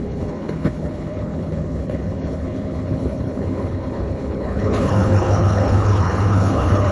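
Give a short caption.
A steady mechanical hum with a low rumble.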